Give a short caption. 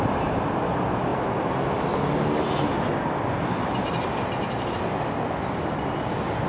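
Motocross bikes running on a dirt track: a steady engine rumble.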